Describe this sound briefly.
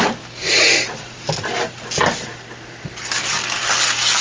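Styrofoam packing insert scraping and rubbing as it is slid out of a cardboard box, with cardboard rustling.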